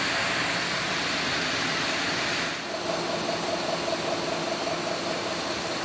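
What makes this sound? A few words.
bus engine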